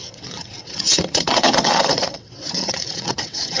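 Two Beyblade Burst spinning tops running against each other on a plastic stadium floor: about a second in comes a sharp clash, then about a second of loud scraping as one top is knocked into the stadium's out pocket, followed by quieter spinning and a few ticks.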